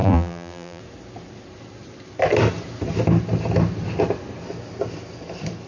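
A couple of short knocks at the start, then a cluster of knocks and thumps from about two and a half to four seconds in, the loudest at the beginning of the cluster, with a few fainter ones after.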